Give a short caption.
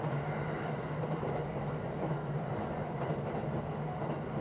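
JR East 701-series electric train running at steady speed, heard from inside its rear cab: wheels rumbling on the rails with scattered clicks over the track and a constant low hum.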